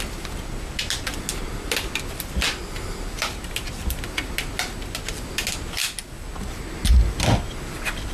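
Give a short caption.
Handling noises of a small adjustable wrench and its leather wrapping being worked by hand: scattered small metal clicks and clinks, taps on a wooden board and rustling leather.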